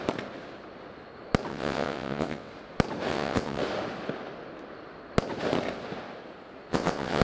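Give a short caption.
Champion Brocade Crown 20 mm 16-shot firework cake firing its shots in quick succession.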